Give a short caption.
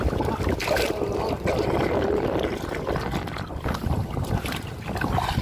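Fish thrashing and splashing in the shallows as a cast net full of them is hauled in by hand, with a continuous run of irregular water splashes.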